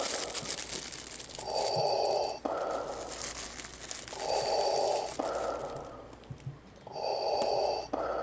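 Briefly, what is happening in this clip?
Slow, heavy breathing close to the microphone through a plastic face mask.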